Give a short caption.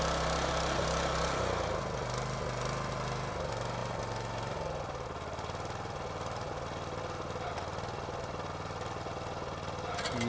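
Shibaura KS401 4 hp tiller's small engine, just recoil-started on choke, fires up and runs at a steady idle.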